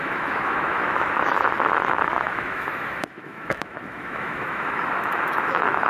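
Fireworks display: a steady wash of crackling noise that swells twice, with three sharp bangs of bursting shells a little past halfway.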